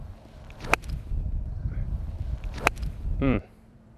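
Golf iron striking the ball and turf once, a sharp crack near the end that takes a divot on a crisp, well-struck shot. A fainter click comes about a second in, under a low steady rumble.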